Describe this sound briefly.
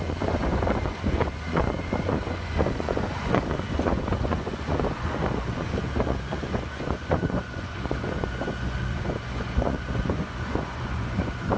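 Kawasaki Versys 1000's inline-four engine running at low road speed.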